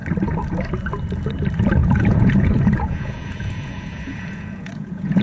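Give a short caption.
Scuba diver's breathing heard underwater.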